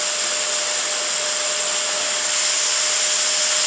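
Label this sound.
vacuum cleaner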